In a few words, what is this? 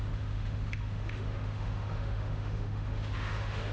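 running water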